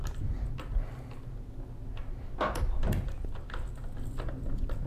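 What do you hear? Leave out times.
Vicis ZERO1 football helmet being handled: a few sharp clicks and knocks as it is worked on.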